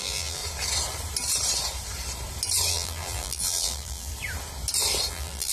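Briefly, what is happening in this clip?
A metal spatula stirs and scrapes chilli chicken around a metal kadai in about ten uneven strokes, over the sizzle of the bubbling sauce.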